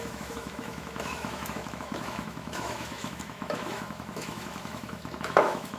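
Wooden spatula stirring and scraping thick chicken masala in a nonstick pot, with the masala sizzling on the heat. A louder knock of the spatula against the pot comes about five and a half seconds in.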